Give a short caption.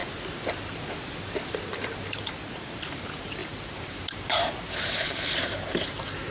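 Close-up eating sounds.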